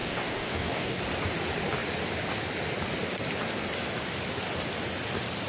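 Mountain creek water rushing steadily under a road bridge, an even hiss with no changes. A single faint click about three and a half seconds in.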